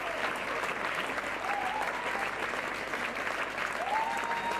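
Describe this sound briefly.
Audience applauding steadily throughout.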